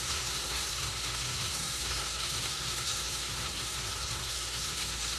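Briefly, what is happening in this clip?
Salted mackerel sizzling steadily in a frying pan.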